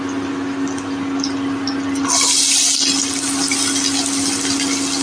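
Chopped onion tipped into hot oil with frying cumin seeds, sizzling in a sharp burst about two seconds in, then settling to a fainter steady sizzle. A steady hum from the induction cooktop runs underneath.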